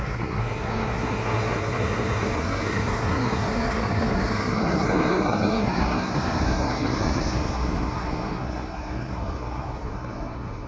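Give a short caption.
Airliner on its landing approach passing low overhead.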